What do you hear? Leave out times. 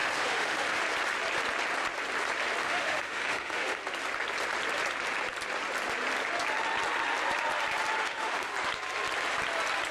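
Large crowd applauding steadily, the cast on stage and the audience together: a dense, even patter of many hands clapping.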